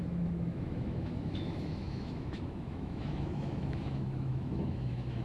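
Portland Aerial Tram cabin running down its cables, heard from inside the cabin: a steady rumble with a low hum that drops to a lower note about halfway through, and a few faint clicks.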